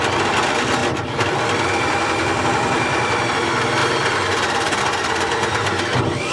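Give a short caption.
Electric drill with a right-angle head running at speed, drilling into the combine's sheet-metal elevator housing.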